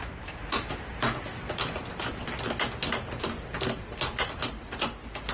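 Hand screwdriver driving screws into a foam model-plane fuselage, giving an irregular run of sharp clicks, about two a second.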